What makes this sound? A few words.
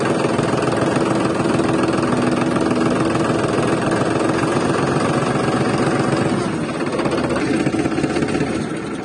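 tractor engine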